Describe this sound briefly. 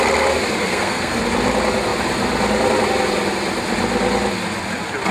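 Praga V3S six-wheeled trial truck's engine labouring under load on a steep sand-pit climb, its revs rising and falling.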